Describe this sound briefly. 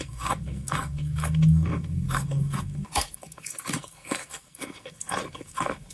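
Close-up chewing and biting of chalk: many small, crisp crunches in quick irregular succession.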